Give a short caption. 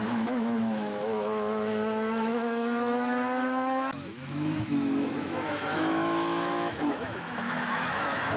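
Hill-climb race car engines at full throttle, including BMW 3 Series saloons, several cars passing one after another. Each engine's revs climb through the gears and drop at every upshift.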